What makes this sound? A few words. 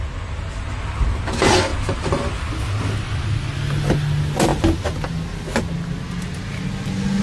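tool clinks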